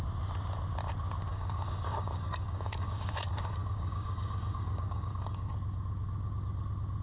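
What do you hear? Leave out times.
A car engine running steadily as the car rolls slowly along, heard from inside its cabin as a deep, even hum.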